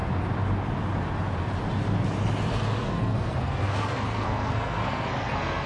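Steady rain falling, a constant hiss, with a car's tyres swishing along the wet street.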